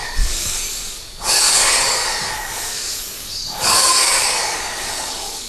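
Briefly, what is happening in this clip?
People doing deep, fast rhythmic breathwork breathing, the power-breathing phase of a breath-hold round.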